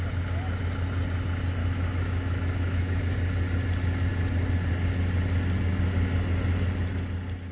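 An engine idling: a steady low hum with faint high tones above it, fading out near the end.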